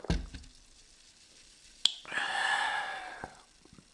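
A low thump near the start, a sharp click about two seconds in, then a long breathy exhale of about a second from a man who has just drunk from a bottle of cola.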